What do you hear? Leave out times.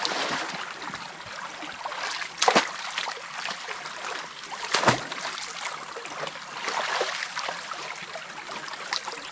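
Creek water running and trickling through a beaver dam that is being cleared.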